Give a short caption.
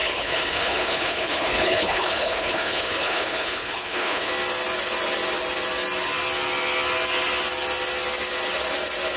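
Belt grinder running with a steady motor tone while a wooden knife handle is ground against the sanding belt to shape its profile. The sanding hiss swells and drops over several passes as the handle is pressed on and eased off.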